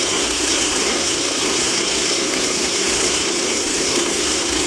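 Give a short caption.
Petrol engine of a Woodland Mills HM122 portable bandsaw sawmill running steadily while its band blade cuts through a pine log.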